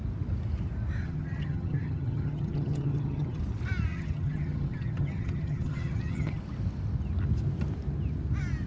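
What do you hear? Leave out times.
Canada geese giving a few short, scattered calls over a steady low background rumble.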